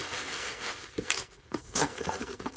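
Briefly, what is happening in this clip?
A small cardboard box being handled.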